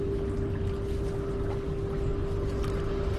Plänterwald, Berlin, Germany - where water can smoothly overflow
river Spree and her free flowing waves over concrete surface, cement factory working, wind in high trees
Sonopoetic paths Berlin